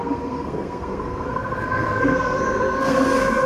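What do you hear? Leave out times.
Mumbai suburban electric multiple-unit local train pulling out and gathering speed past the platform: an electric whine that climbs slightly in pitch over the noise of wheels on rails.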